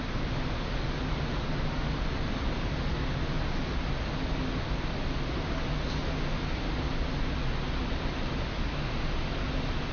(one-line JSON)
{"title": "Taipei, Taiwan - The train travels", "date": "2017-01-17 09:02:00", "description": "Walking in the station platform, The train travels, Station Message Broadcast", "latitude": "25.05", "longitude": "121.52", "altitude": "19", "timezone": "GMT+1"}